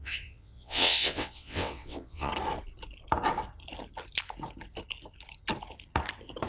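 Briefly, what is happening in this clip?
Close-miked chewing of fried noodles: wet, smacking mouth sounds and short clicks in irregular bursts.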